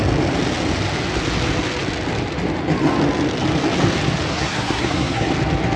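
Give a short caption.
Fireworks show: a dense, steady crackle and rumble with no single standout bang.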